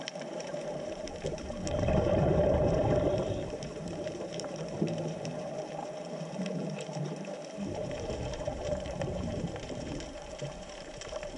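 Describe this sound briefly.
Underwater sound from a scuba dive, heard through the camera housing.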